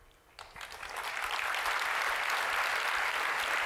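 Audience in a large hall applauding, starting about half a second in and swelling to steady full clapping within a second or two.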